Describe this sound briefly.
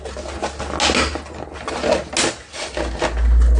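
Plastic body shell of a New Bright Mercedes-Benz SLR McLaren RC car being flexed and handled: scattered crackles, creaks and clicks, with a few dull bumps in the latter half.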